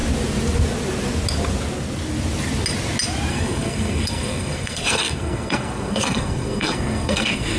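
A metal spoon clinking and scraping against a metal basin while rice flour is stirred. There are a few separate clinks at first, then a quicker run of clinks and short scrapes in the second half.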